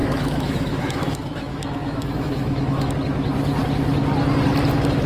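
Small boat engine running with a steady hum that grows a little louder over the last few seconds.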